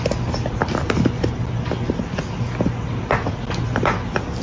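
Long-haired dachshund pawing and biting at an upholstered chair: scattered soft clicks and scrapes of claws and teeth on the fabric, with two sharper clicks about three and four seconds in.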